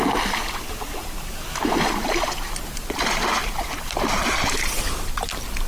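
Paddle strokes in the water from a kayak or paddleboard, a swish about every second and a half, with two sharp clicks in the second half.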